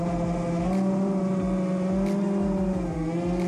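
FPV quadcopter's electric motors whining steadily, the pitch drifting slightly up and down as the throttle changes.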